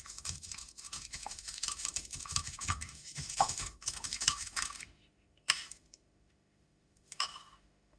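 Coil whisk beating eggs and cream in a ceramic bowl: rapid clicking and tapping of the wire against the bowl, which stops about four and a half seconds in. A couple of single taps follow.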